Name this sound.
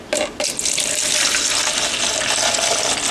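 liquid pouring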